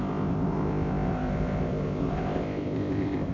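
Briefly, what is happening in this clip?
Husqvarna 701 supermoto's single-cylinder engine, heard onboard, accelerating hard through the gears over and over. The pitch climbs with each run and drops at each shift or when the throttle is closed.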